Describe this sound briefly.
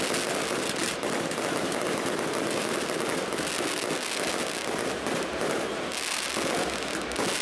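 Fireworks finale: a dense barrage of shells bursting and crackling.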